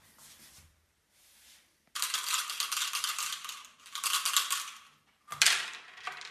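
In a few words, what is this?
dice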